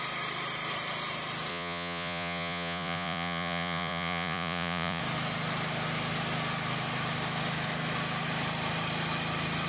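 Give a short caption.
Single-cylinder Honda GX engine of a Werken 6500 W generator running steadily, its speed being raised by turning the governor's adjusting screw. The engine is running slightly slow, with the output below 60 Hz, and picks up speed gradually as the frequency is brought up toward 60 Hz.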